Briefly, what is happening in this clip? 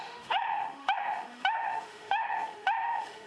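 A puppy barking in a steady run of high-pitched yaps, about eight in quick succession.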